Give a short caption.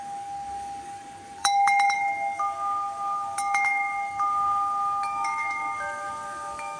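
Tubular wind chime struck by its wooden striker disc: a few light strikes.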